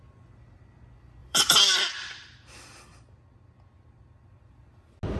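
A single short cough or throat-clearing about a second in, with a fainter follow-up a moment later. Near the end a loud steady rushing noise cuts in abruptly.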